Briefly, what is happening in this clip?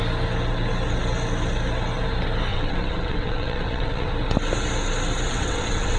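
Steady rumble and hum of an M7 electric railcar heard from inside its small restroom, with four short, sharp knocks or rattles through it.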